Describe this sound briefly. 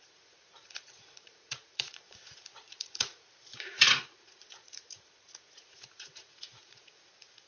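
Cellophane shrink-wrap being picked at, torn and peeled off a plastic Blu-ray case. Scattered crackles and crinkles run throughout.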